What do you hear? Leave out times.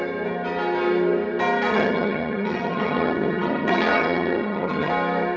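Four swinging church bells, tuned to C, B-flat, A-flat and F, ringing together in a full peal, their strikes overlapping steadily.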